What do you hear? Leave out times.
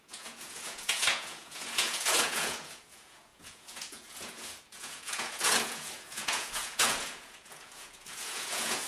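Clear plastic wrapping on a rolled mattress rustling and crinkling in irregular bursts as it is pulled and handled.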